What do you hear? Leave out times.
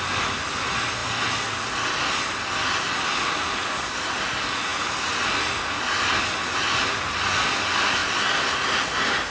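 Oxy-fuel torch flame hissing steadily while it heats a steering wheel hub on its shaft, to loosen a seized part before quenching.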